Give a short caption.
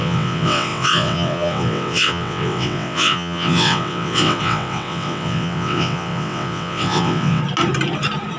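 Steel spoon scraping and clinking against a steel pan while stirring grated coconut as it roasts in a little ghee.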